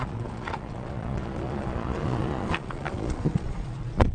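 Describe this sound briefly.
Steady hiss of rain and outdoor noise coming in through an open car door, with scattered clicks and knocks from handling inside the car.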